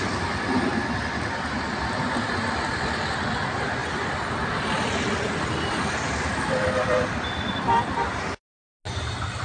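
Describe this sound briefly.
Road traffic with a few short car horn toots.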